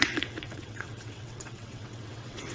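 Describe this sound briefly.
A cat biting and chewing kernels off a cob of corn close to a microphone.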